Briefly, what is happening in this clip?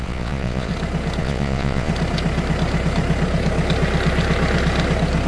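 Kubota KL380's 38 hp naturally aspirated four-cylinder diesel engine running steadily with third gear engaged, a fast, even pulsing that grows slowly louder.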